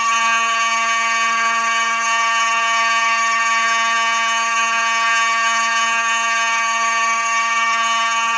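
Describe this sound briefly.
Simplex 2903-9833 fire alarm horn sounding continuously on one steady, unpulsed tone. It starts abruptly and cuts off abruptly.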